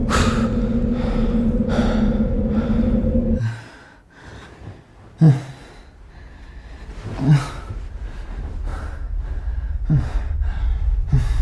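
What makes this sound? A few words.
breathing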